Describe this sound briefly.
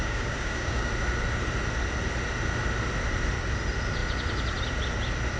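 Small DC motor of a mini water pump running steadily, a constant whine over a low hum.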